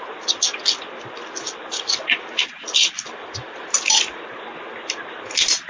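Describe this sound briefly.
A steel kitchen knife blade scraping on wet sandpaper as it is sharpened, its edge dull. A few light scrapes and taps come first.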